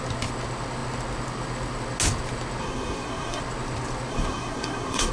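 Two sharp plastic clicks about three seconds apart, with a few fainter taps between, as a Dell Latitude D630 laptop keyboard is pried up and lifted out of its frame.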